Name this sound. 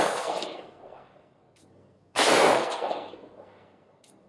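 pistol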